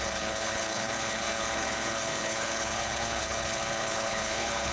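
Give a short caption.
Large two-stroke chainsaw running at full throttle, ripping lengthwise along a big log to cut planks.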